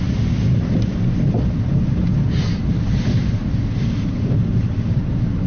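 Steady low rumble inside a cable car cabin as it travels along its cable, with a couple of faint brief hisses near the middle.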